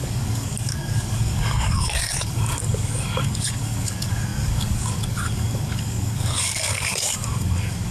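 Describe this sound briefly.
Crunchy bites and chewing of ripe watermelon flesh, in several separate bursts with pauses between them.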